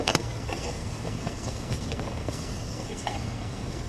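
Outdoor city ambience: a steady low rumble of road traffic, with a brief burst of sharp clicks or clatter just after the start.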